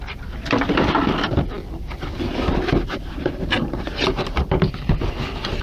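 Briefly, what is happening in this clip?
A vinyl figure's cardboard display box with a clear plastic window being handled and opened as the figure is taken out: rustling packaging with scattered clicks and knocks.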